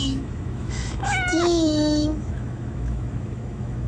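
A domestic cat meowing once, a single call of about a second starting a little over a second in.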